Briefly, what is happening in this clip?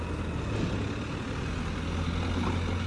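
A low-floor tram passing close by.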